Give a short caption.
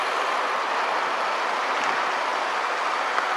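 Steady outdoor background noise: an even hiss with no engine note, voice or distinct events.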